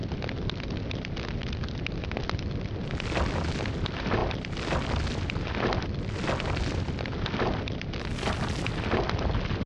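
Furnace fire crackling steadily, with about five whooshing surges of flame from about three seconds in. Near the end it cuts off abruptly into a fast, even pulsing buzz.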